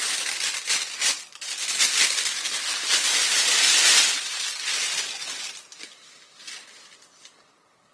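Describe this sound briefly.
Plastic mailer bag and thin plastic wrapping crinkling and rustling loudly as the package is cut open with scissors and its contents pulled out of their bags.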